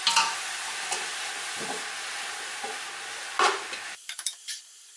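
Minced chicken with shredded cabbage and carrot sizzling in a metal pot as a metal spatula stirs it, with knocks of the spatula against the pot, the loudest about three seconds in. The sizzle cuts off suddenly about four seconds in, leaving a few light clicks and scrapes of stirring.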